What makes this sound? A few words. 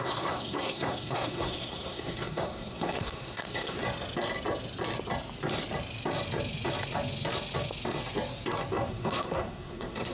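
ratcheting screwdriver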